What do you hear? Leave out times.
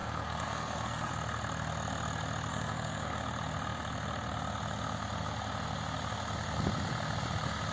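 Farm tractor diesel engine running steadily as it pulls a disc harrow through tilled soil.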